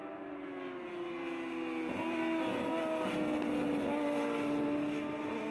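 600cc superstock racing motorcycles passing at speed through a corner, their engines at high revs with the pitch sliding as they come through. The sound grows to its loudest a little past the middle, with one sharp click there, then eases off.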